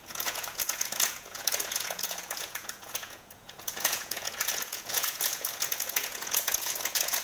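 Plastic packet of dried soup mix crinkling and crackling irregularly as it is handled and opened by hand.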